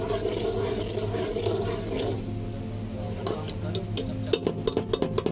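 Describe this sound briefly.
A metal spoon stirring sugar syrup in a cooking pot, scraping along the pot over a steady low hum.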